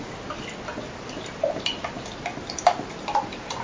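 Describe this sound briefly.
Ale poured from a glass bottle into a stemmed tulip glass.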